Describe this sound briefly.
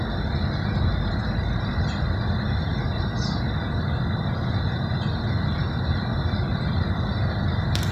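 Steady low rumble of a car driving, road and engine noise heard from inside the cabin.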